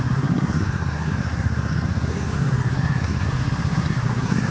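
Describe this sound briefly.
Toro zero-turn riding mower's engine running at a steady speed while the mower drives across the lawn, a constant low engine drone.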